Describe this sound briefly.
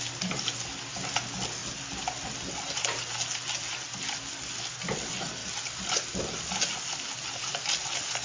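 Butter and flour roux sizzling gently in a small saucepan over low heat, with a silicone spatula scraping and tapping against the pan as it is stirred continuously.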